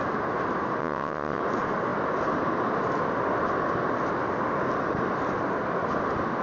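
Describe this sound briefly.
Steady roar of ocean surf mixed with wind on a beach, even in level with no breaks.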